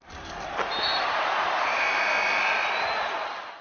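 Basketball court noise: a steady wash of noise with one sharp thump about a second in and a few brief high squeaks, fading out at the end.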